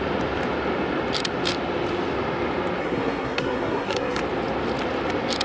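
Steady low drone of a large ship's engines underway, with a faint steady hum. A few faint sharp clicks come through it.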